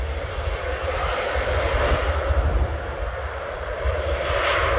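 Jet engines of a large twin-engine business jet on the runway: a steady whine over a low rumble, swelling about two seconds in and again near the end.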